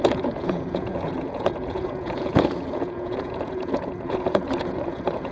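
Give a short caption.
E-bike tyres rolling and crunching over a loose, stony gravel track on a steep climb, as a steady rumbling noise with frequent sharp clicks and rattles from stones and the jolting bike.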